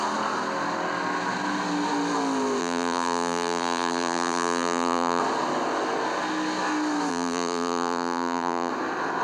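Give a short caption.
Racing car engines accelerating hard.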